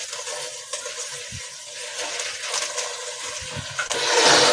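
Fresh spinach leaves rustling wetly as hands press them down into a steel pot with a little water, over a steady hiss. The rustle grows louder near the end.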